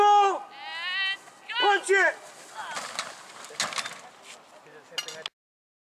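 A young child calling out in several drawn-out, high-pitched cries, followed by rustling and a few sharp knocks. The sound cuts off abruptly near the end.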